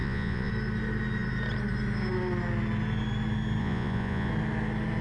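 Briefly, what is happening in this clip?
Large multirotor drone hovering: a steady hum of its electric motors and propellers.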